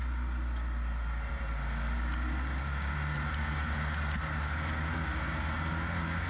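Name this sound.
race truck engine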